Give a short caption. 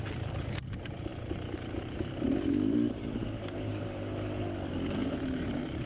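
Dirt bike engine running at low speed on a rough trail, the throttle opened in short revving bursts a few times, with occasional knocks and clatter.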